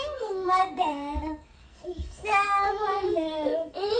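A toddler girl singing in a high voice: two short phrases with a pause of just under a second between them.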